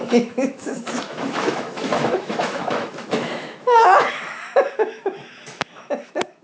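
A woman laughing hard in a long run of breathy bursts, with a louder, higher-pitched peak about four seconds in.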